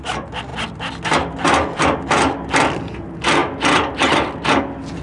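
Cordless drill driving screws into a pellet grill hopper's sheet-metal bottom plate in a quick run of short bursts, about two or three a second, stopping shortly before the end.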